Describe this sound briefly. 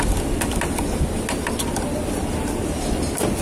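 Screwdriver working a screw at the sheet-metal drive cage of a Lenovo ThinkCentre M73z all-in-one PC, giving a dozen or so light, irregular clicks and taps. The screw is not catching, which the worker puts down to it being the wrong screw.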